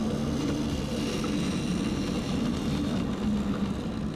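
N scale model train running past on the track: the locomotive's motor humming and the wheels rolling on the rails, a little louder as it passes closest.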